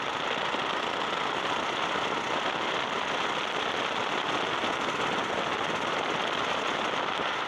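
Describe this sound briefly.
Racing go-kart engine running hard, heard through the kart's own onboard camera with a rasping, crackly wash of engine and wind noise.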